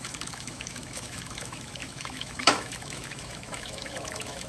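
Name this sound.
running water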